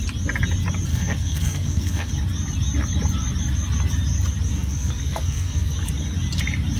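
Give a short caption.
Insect chirping in a rapid, even high-pitched pulse, over a steady low rumble, with a few faint clicks and knocks.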